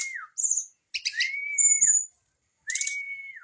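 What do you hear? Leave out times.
Male brown-chested jungle flycatcher singing.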